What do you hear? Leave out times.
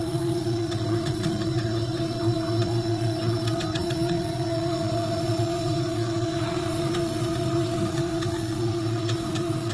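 CNC router spindle running with a steady whine while a small end mill carves a wooden log turning on the 4-axis rotary, with rough cutting noise and scattered chip clicks. Higher whines from the axis drive motors rise, hold and fall again as the machine moves.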